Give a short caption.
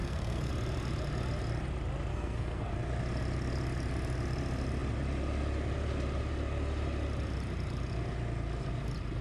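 Small ATV engine running steadily as the quad rides along, a continuous low drone.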